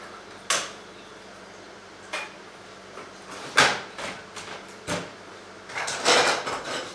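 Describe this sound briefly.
Pots, dishes and utensils being handled.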